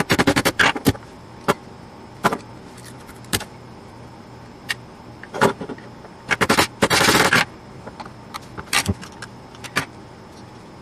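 Metal hand tools and device parts knocking and clattering on a wooden bench. A quick run of clicks comes about half a second in, then scattered single clicks, and a longer rattle a little past the middle.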